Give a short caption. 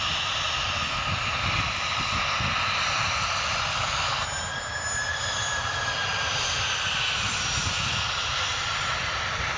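Jet engines whining steadily: a Boeing 737-800's CFM56 turbofans running.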